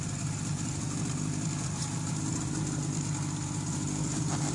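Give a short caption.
Yamaha 25DM outboard motor running steadily with the boat under way.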